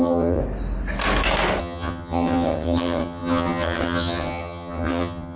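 A young child talking softly to herself while handling pieces of a plastic toy dollhouse, with light plastic clicks and knocks and one sharper click about five seconds in.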